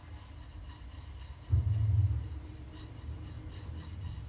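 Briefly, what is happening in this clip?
Sesame seeds toasting in a dry non-stick frying pan.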